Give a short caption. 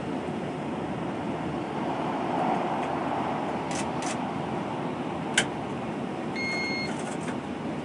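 Gautrain Bombardier Electrostar electric train running through a tunnel, heard from inside the driver's cab: a steady rumble and hiss of the moving train.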